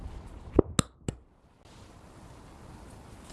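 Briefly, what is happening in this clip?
Small plastic glitter glue tubes handled and squeezed by hand: scattered sharp clicks and crackles of the plastic, irregular and close up.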